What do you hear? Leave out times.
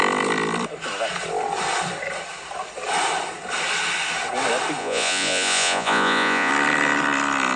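Lions growling as they feed on a downed African buffalo: an unbroken run of deep growls, with a few long calls that waver up and down in pitch.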